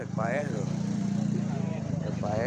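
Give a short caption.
A small engine running steadily under people's voices.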